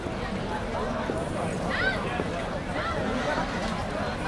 Tokyo, Uedo Park - evening picnic
big picnic in the park, people gathering all over the place, huge crowd moving around the park, grilling, eating, drinking, having fun, reflecting on blooming sakura trees - the japanese way.
北葛飾郡, 日本, 28 March 2013, ~20:00